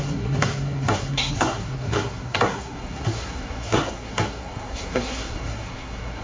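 Two wooden paddles beating a cooked paratha roti on a flat iron tawa, giving sharp, irregular knocks about two a second that thin out in the second half, over a steady low hum. This is the roti being clapped and torn into buss up shut.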